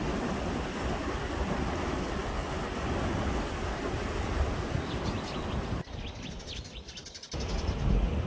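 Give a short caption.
Mountain stream running over rocks: a steady rush of water.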